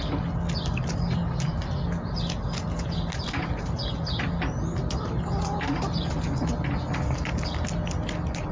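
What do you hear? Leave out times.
Backyard hens pecking at scattered food close to the microphone: many quick, sharp taps of beaks on the ground, with occasional clucks. A steady low hum runs underneath.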